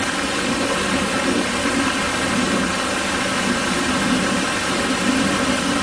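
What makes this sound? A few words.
fountain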